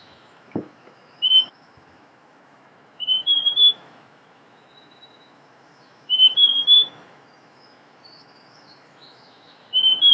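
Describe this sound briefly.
Male large niltava singing.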